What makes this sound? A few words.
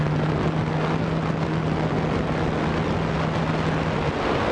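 drone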